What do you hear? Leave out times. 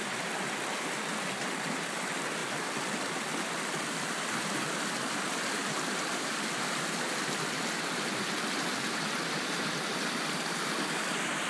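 Small woodland brook rushing and splashing over a rocky cascade.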